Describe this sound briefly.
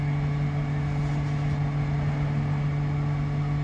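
An engine runs steadily with a constant low hum.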